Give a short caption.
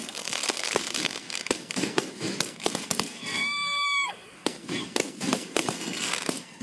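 Aerial fireworks going off in quick succession: a dense run of bangs and crackling bursts.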